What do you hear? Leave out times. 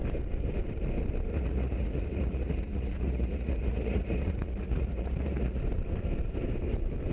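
Motorcycle engine running at a steady cruising speed, mixed with wind rushing over the microphone, heard from the rider's seat behind the windshield.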